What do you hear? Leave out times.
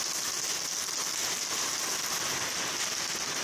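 Heavy rain falling on a wet gravel yard and puddles: a steady hiss full of fine drop splashes.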